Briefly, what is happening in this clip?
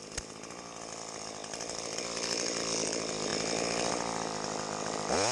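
Top-handle chainsaw running while cutting back branches.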